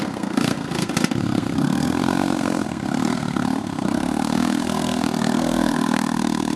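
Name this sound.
go-kart engine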